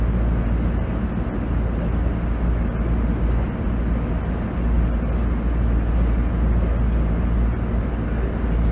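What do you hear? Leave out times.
GV-E400 series diesel-electric railcar running steadily, heard from inside the passenger car: the diesel engine's even drone over the rumble of wheels on rail.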